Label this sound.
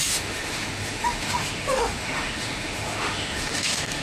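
puppy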